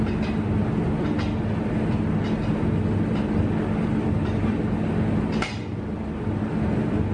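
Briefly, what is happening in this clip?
Hand-lever Baileigh sheet-metal shrinker working along the edge of a repair panel.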